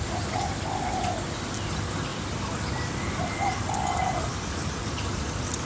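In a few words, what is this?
dove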